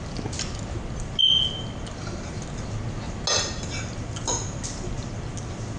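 Metal forks clinking against dinner plates while eating: three sharp clinks, the first and loudest about one and a half seconds in with a brief ringing tone, then two more a couple of seconds later.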